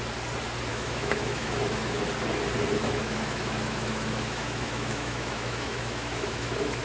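Cream sauce simmering and bubbling in a nonstick frying pan, a steady soft hiss, with a steady low hum underneath.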